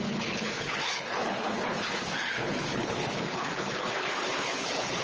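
Ship's hull dropping sideways off the launch ways into the water, a loud continuous rush and crash of displaced water and spray. A low steady drone stops about half a second in.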